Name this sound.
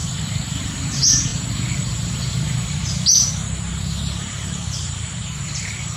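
bird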